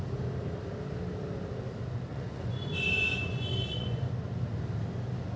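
A steady low background rumble, with a short, high-pitched tone a little over two and a half seconds in.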